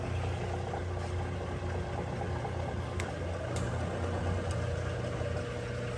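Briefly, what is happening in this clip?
Clausing No. 15 drill press heads running, a steady hum from their 3/4 horsepower single-phase motors and spindles.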